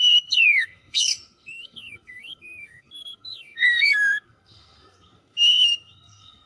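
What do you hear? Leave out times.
Oriental magpie-robin singing.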